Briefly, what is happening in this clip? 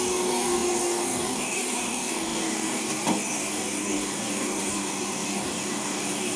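Small Hercus PC200 CNC lathe running.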